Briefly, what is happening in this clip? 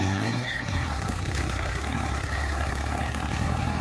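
New Holland 3630 tractor's three-cylinder diesel engine pulling a loaded trolley.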